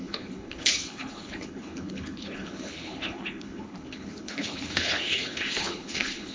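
A cat eating off the floor: faint, irregular wet chewing and mouth smacks, with a sharper click about half a second in.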